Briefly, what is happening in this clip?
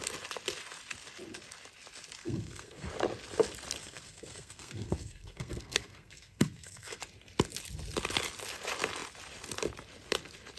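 Crumbly blocks of reformed chalk crushed and crumbled between bare hands: dry crunching and crackling with many small sharp cracks.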